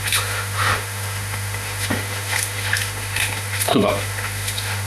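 A metal fork clicking and scraping on a plate of rice, with one louder scrape about four seconds in, over a steady low hum.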